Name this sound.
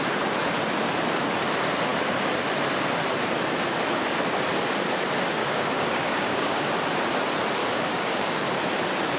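stream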